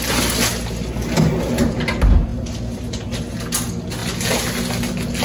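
A few light knocks, then one heavy thump about two seconds in, over a low steady hum.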